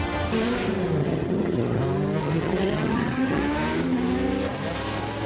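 Racing car engine at high revs, its pitch rising and falling several times as the car accelerates up the course.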